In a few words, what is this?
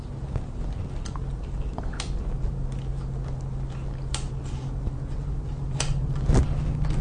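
bike cable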